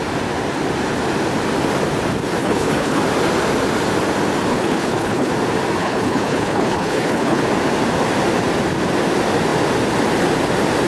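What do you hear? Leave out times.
Ocean surf breaking and washing over a rocky, boulder-strewn shore, a steady rush of water with wind on the microphone.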